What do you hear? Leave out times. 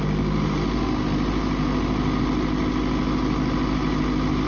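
Sonalika DI 55 tractor's diesel engine running at a steady pitch under load as it strains to pull a disc harrow, its rear tyres dug into loose soil.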